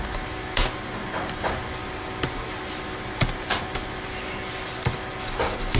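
Computer keyboard keys pressed one at a time: about eight separate, irregularly spaced key clicks, the loudest about half a second in, as a file is edited in a text editor.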